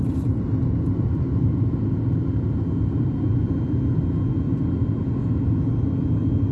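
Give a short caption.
Steady low rumble of engine and airflow heard inside the passenger cabin of a Boeing 737 MAX 8, with its CFM LEAP-1B turbofans running at an even setting and a hum held on one note.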